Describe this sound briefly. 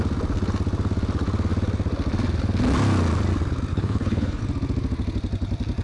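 Honda Dominator NX650's single-cylinder four-stroke engine running while the motorcycle is ridden off-road.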